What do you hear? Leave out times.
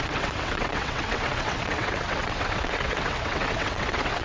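Steady rain falling: a dense patter of individual drops over an even hiss.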